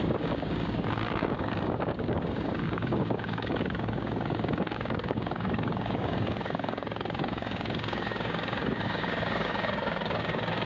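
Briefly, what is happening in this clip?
Helicopter landing: steady loud turbine and rotor noise as it hovers low, settles onto the pad and keeps running on the ground with the rotor still turning.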